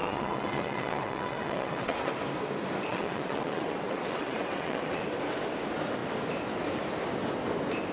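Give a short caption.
New York City subway train running through the tunnel, a steady loud rumble with wheel clatter over the rail joints.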